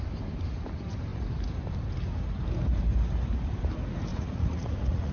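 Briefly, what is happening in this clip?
Footsteps on brick paving, a string of light irregular taps, with a low rumble that swells now and then.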